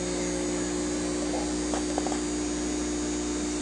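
Steady electrical hum of running aquarium equipment, holding a few fixed low pitches over a light hiss, with a couple of faint clicks about two seconds in.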